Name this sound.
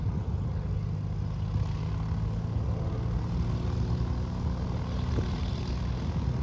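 aircraft engine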